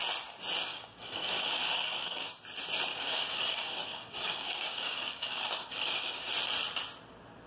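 Small metal charms jingling and rattling as they are shaken in the hands for about seven seconds, then a single soft clatter as they are dropped onto a cloth-covered table near the end.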